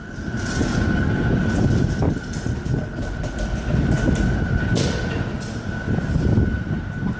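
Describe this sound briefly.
A New York City subway train rumbling through the tunnel away from the platform, with a steady high-pitched whine and a few brief rail squeals and clatters.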